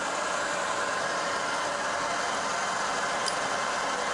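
The variable-speed head of a fully rebuilt Bridgeport turret milling machine, running steadily with the spindle at about 1300 RPM in high range: an even hum with several steady tones.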